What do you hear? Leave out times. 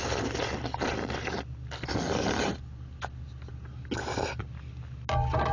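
A person slurping jjajangmyeon noodles from a bowl: two long slurps and a shorter third one.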